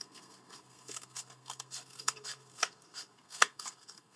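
Small hand scissors cutting a cardboard toilet-paper tube: a run of irregular sharp snips, the loudest about three and a half seconds in.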